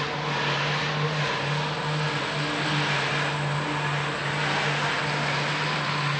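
POP false-ceiling strip roll-forming machine running steadily as it forms perforated steel strip: a continuous low motor hum under a broad, even mechanical noise, with a faint high whine on top.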